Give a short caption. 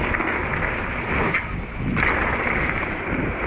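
Wind rushing over an action-camera microphone on a mountain bike riding down a dirt trail, with the rumble of the Rocky Mountain Thunderbolt's tyres and small rattles and knocks from the bike over the ground.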